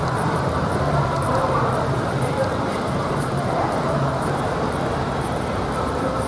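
Steady low hum and rumble of background noise in an enclosed walkway, with faint distant voices.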